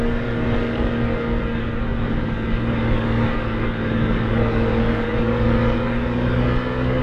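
Husqvarna Svartpilen 401's single-cylinder four-stroke engine running under way at a fairly steady speed, with heavy wind rush over the microphone. The engine's pitch eases slightly, then climbs gently again in the second half.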